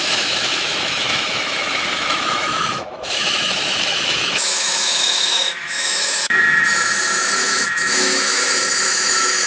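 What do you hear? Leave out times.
Wood lathe spinning a wooden blank while a hand-held turning tool cuts into it: a steady, rough cutting noise over the machine's running hum.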